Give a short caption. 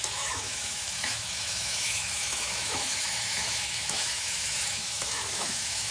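Boneless chicken pieces sizzling in hot olive oil in a frying pan, with a steady hiss and scattered short clicks as a metal spoon stirs and scrapes them around the pan.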